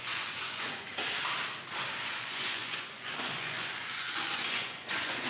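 Irregular light knocks, scrapes and rubbing as things are handled and wiped on a glass TV stand.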